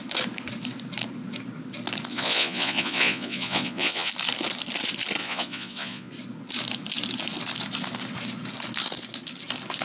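Foil Yu-Gi-Oh booster pack wrapper being torn open and crinkled by hand, a string of irregular crackles and rips.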